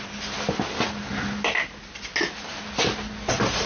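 Light, scattered clicks and knocks of hard plastic vacuum-cleaner attachments, a stair tool and a dusting brush, being handled and set down on a hard floor.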